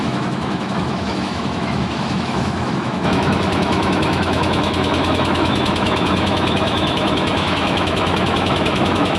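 Concrete lift mixer (dhalai machine) engine running steadily. From about three and a half seconds in it is louder and closer, as the mixer's skip bucket is hoisted up the lift tower.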